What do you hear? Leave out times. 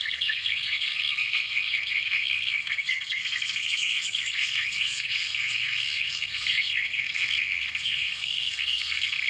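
Swiftlet calls: a dense, continuous chorus of rapid, high twittering chirps. This is the swiftlet lure call used to draw the birds in to a nesting house.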